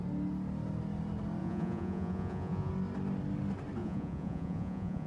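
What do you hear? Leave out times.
V8 engine at full throttle during a street race, heard loud from inside the cabin.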